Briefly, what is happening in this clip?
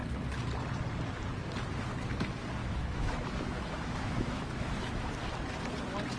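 Wind buffeting an action camera's microphone over open water, a steady low rumble, with water lapping and splashing around a kayak.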